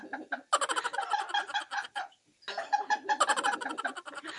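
Several people laughing and giggling through closed mouths held full of water, in stifled, fast-pulsing bursts. It breaks off briefly about halfway through, then starts again.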